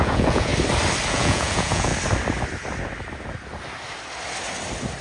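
Strong gusty storm wind buffeting the microphone and rushing through coastal shrubs and trees, loudest for the first three seconds and then easing.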